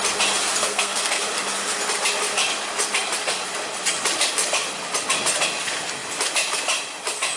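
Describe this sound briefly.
Sri Lanka Railways diesel multiple unit passing close by: a steady diesel engine note under loud running noise and the clicking of wheels over rail joints.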